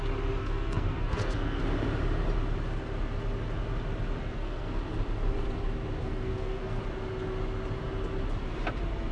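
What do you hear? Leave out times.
Tractor engine running steadily while the tractor moves along with a loaded grain trailer, its pitch drifting slowly up and down.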